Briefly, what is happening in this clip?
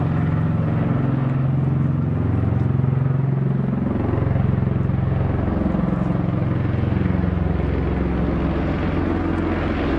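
Bell Boeing V-22 Osprey tiltrotor flying overhead, its twin proprotors making a loud, low, beating drone.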